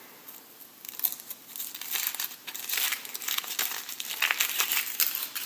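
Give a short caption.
Thin foil wrapper crinkling and tearing as it is peeled by hand off a chocolate surprise egg, in a dense run of irregular crackles.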